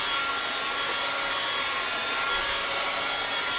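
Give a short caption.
Electric heat gun switched on: its fan spins up and runs with a steady blowing whine as it heats a PVC foamboard panel to soften it.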